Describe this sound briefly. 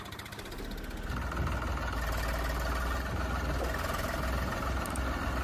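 Tractor engine running steadily.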